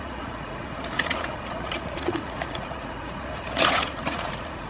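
Kitchen handling sounds at the stove: a few light clicks and knocks, then a brief louder rustle about four seconds in as a hand reaches over the saucepan and moves things beside it, over a steady background hum.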